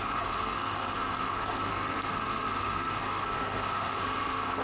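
Dog nosing at a plastic Nina Ottosson Dog Twister treat puzzle: a few faint ticks over a steady hiss, then a sharp knock near the end.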